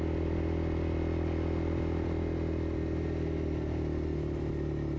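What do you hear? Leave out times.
Quad bike (ATV) engine running while riding down a street.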